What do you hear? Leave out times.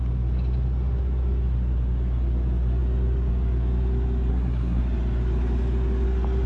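Old Hoa Mai truck's diesel engine running steadily under load as the log-laden truck crawls over a rough forest track.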